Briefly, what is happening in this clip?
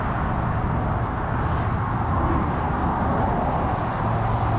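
Steady road traffic noise from vehicles passing on the highway: a continuous rumble and hiss with no single event standing out.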